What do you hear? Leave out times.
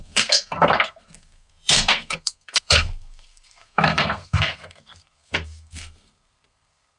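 A thin metal tool prying and scraping under the old handle scales of a rusty machete.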